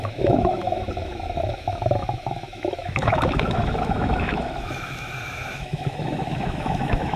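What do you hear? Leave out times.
Scuba diver's regulator breathing underwater.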